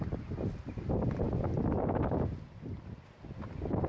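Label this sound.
wind noise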